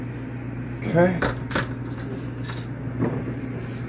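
A few light knocks as a halved watermelon is turned over and set down on a cutting board, with a low steady hum underneath.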